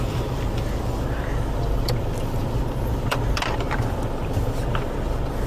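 Steady low vehicle rumble from driving slowly, with a sharp click about three seconds in and a few lighter knocks and rattles.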